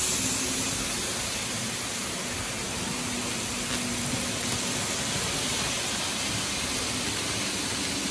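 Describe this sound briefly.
N gauge model trains running on the layout: a steady hiss of wheels rolling on the rails with a faint motor hum, swelling slightly as a train passes close.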